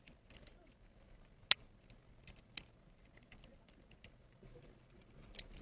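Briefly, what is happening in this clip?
Hard plastic Marvel Legends War Machine action figure being worked by hand: scattered small clicks and taps of its parts and joints as a head is forced onto the neck peg.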